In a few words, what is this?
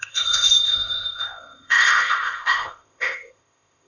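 service bell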